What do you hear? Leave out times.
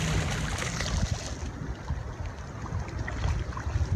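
Shallow water sloshing and splashing against shoreline rocks as a hooked fish thrashes at the surface.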